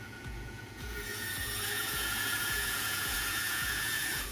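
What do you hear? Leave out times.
Meat band saw cutting through a cow's foot.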